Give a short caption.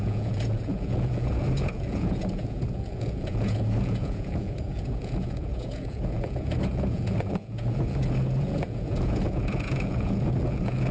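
Mitsubishi 4x4's engine running under load over a rough, muddy track, heard loud from inside the cab, with constant knocks and clatter from the body and suspension.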